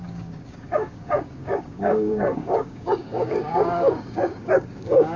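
Herding dog barking in short repeated barks, roughly two a second, among a herd of cattle; a loud, long moo from a cow starts near the end.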